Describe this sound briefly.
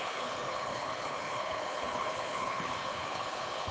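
Handheld hair dryer switched on and blowing steadily into the bristly 3D-printed PLA mane, heating the plastic hairs to soften them.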